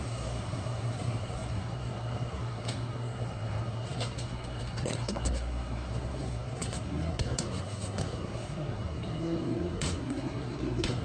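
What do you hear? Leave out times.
A football being kicked and bouncing on hard ground.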